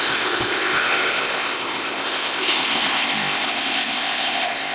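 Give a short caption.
iRobot Roomba 630 robot vacuum running on carpet.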